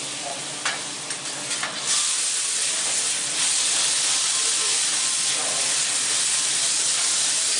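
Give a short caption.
Food sizzling on a teppanyaki iron griddle.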